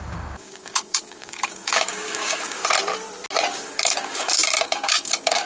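Hand tools clicking and scraping against the moped's metal brake and frame parts. Two sharp clicks come about half a second in, then a run of irregular small clicks and rattles.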